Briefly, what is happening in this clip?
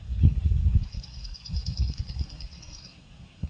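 Songbirds singing: a run of short, quickly falling high notes.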